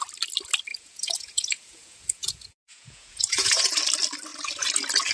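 Water splashing and trickling as the soaking water is poured off soaked urad dal from a steel dish into a steel pot, draining away the loosened husks. The sound drops out briefly just before three seconds in, then a steadier pour resumes.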